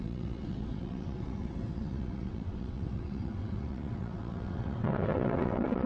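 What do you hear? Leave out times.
A Boeing 747 Classic's four jet engines rumbling steadily during its takeoff.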